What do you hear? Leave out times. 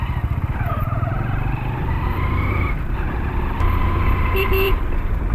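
Hero Splendor 100 cc motorcycle's single-cylinder four-stroke engine running at low speed as the bike pulls away and rides slowly.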